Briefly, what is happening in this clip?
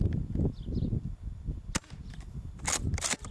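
Tokyo Marui M870 gas airsoft shotgun firing in three-BB mode.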